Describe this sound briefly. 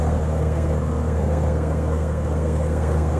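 Sea Bass water bus's engine running with a steady low drone while cruising, with water churning in the propeller wash behind the stern.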